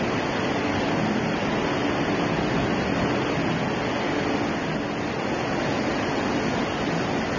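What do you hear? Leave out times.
French fry production line machinery running: a steady, dense rushing noise with a faint low hum underneath.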